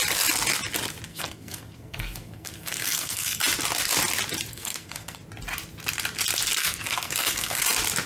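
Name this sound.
card pack wrapper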